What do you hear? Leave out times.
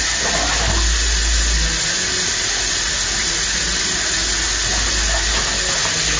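Kitchen faucet running into a stainless steel sink as raw chicken is rinsed and handled under the stream, with a few light knocks against the sink.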